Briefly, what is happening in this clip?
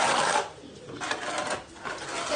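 Long-handled twig broom scraping wet cow dung across a concrete cattle-shed floor. There are a few noisy strokes.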